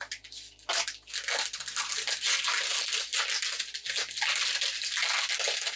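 Brown kraft paper crinkling and rustling as it is unfolded and handled to unwrap a candle. It starts with a few crackles and becomes continuous from about half a second in.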